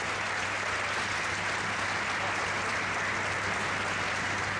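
Audience applauding steadily, with a low steady hum underneath.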